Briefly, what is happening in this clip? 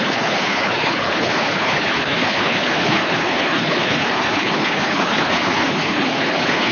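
Steady rushing of a river running unusually high, swollen with water.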